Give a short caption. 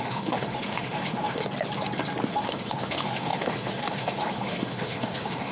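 A boxer dog licking frozen yogurt off a metal spoon: a string of small, irregular wet tongue clicks and smacks.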